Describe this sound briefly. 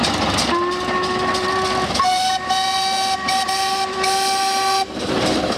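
A steam locomotive working hard as its train approaches and passes, a dense steady rush of steam and exhaust.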